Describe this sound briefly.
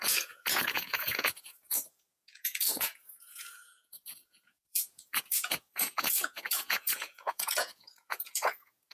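Socket ratchet clicking in short irregular runs as rusted motor mount bolts are worked loose and spun out of an engine block, with clinks of the steel socket and wrench.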